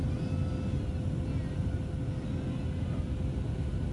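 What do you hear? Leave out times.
Steady cabin drone of a Boeing 737-800 in flight: engine and airflow rumble with a steady hum running underneath, heard from a window seat over the wing.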